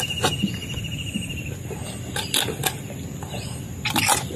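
Knife filleting a fish on a wooden cutting board: a few sharp clicks as the blade works down the spine, two louder ones about two and a half and four seconds in. A faint insect trill runs underneath during the first two seconds.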